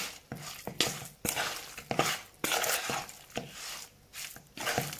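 Metal spoon stirring and scraping chopped cod through a thick gram-flour and spice batter in a plastic bowl, with short wet scrapes and knocks against the bowl about two to three times a second. Extra gram flour is being worked in to make a thick, water-free batter.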